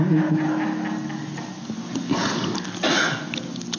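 A man coughing and clearing his throat a few times close to the microphone, in short bursts, over a faint steady low hum.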